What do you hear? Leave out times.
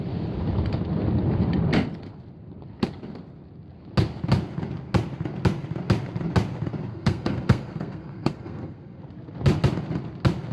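Daytime fireworks display.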